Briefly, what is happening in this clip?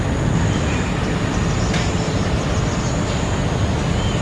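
Birds giving scattered short chirps.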